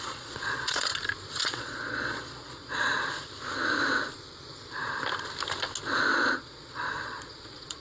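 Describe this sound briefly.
A wounded woman's ragged, labored breathing: about a dozen short, heavy breaths in and out, with a few sharp clicks among them.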